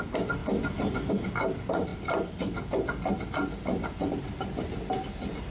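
Long wooden pestle pounding a wet paste of tamarind and green chillies in a deep stone mortar, about three dull strokes a second, a little softer near the end.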